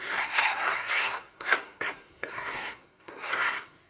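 Steel ladle scraping through thick mango jam on the bottom of a non-stick pan, in about four strokes with short pauses. The jam is being stirred while the sugar dissolves, to keep it from catching on the bottom.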